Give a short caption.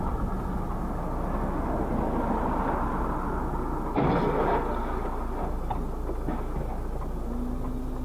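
Car cabin noise while driving: steady engine and tyre noise.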